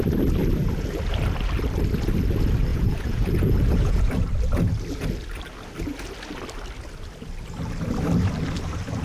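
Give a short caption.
Wind rumbling on the microphone of a kayak-mounted camera over river water lapping and splashing around a kayak being paddled.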